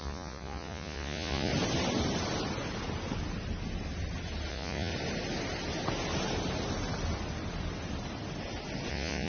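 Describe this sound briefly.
Sea waves washing onto a rocky, pebbly shore.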